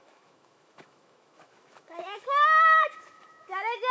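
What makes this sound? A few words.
human voice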